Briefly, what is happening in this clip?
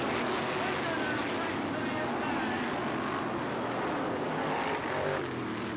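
Dirt-track modified race car engines running around the track, several cars at once, their engine notes rising and falling as they pass.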